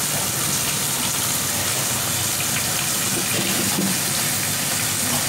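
Kitchen knife slicing fried fermented pork on a thick wooden chopping block, with a couple of soft knocks about three and a half seconds in, over a steady low hiss.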